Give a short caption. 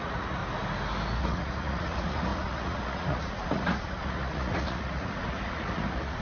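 LiuGong crawler bulldozer's diesel engine running steadily as the dozer crawls onto a lowboy trailer.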